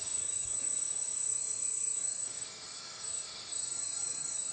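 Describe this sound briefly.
Kabolite RC hydraulic excavator's pump running with a steady high-pitched whine and hiss as the boom and bucket are worked.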